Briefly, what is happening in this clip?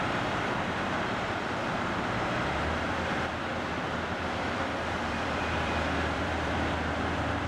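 Volvo demolition excavator at work on a building: a steady engine drone.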